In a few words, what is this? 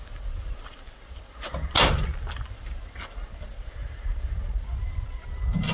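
cricket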